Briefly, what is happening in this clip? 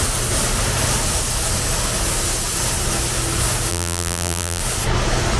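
Sanding of body filler on a car panel: a steady, loud hiss of the sanding.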